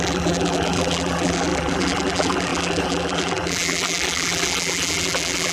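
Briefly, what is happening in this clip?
Steady running noise inside a moving bus.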